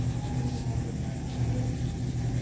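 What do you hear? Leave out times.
Pen writing on paper.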